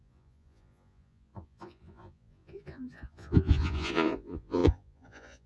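Close handling noises from refilling an essential-oil diffuser: a few light clicks, then a loud scraping rustle with low thumps about three and a half seconds in, and a sharp knock just after.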